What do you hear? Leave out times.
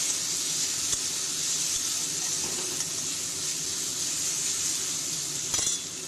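Diced potatoes frying in mustard oil in an aluminium kadai, stirred with a metal spatula.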